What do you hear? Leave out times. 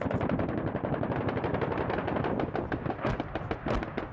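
AH-1Z Viper attack helicopters' rotors beating over the low rumble of their engines, with bursts of rapid fire from the M197 20 mm three-barrel gatling cannon.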